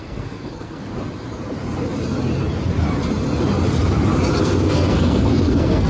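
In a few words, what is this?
freight train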